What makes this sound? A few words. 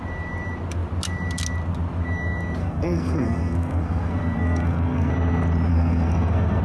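truck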